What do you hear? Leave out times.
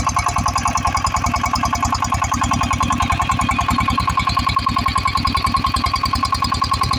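Single-cylinder horizontal diesel engine running steadily with a rapid, even chugging beat, driving an irrigation water pump by belt. A steady high whine runs over it.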